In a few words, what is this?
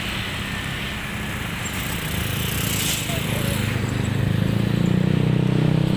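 diesel locomotive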